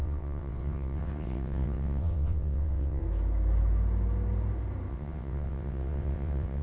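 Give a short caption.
Heavy truck engine running in the cab at low city speed.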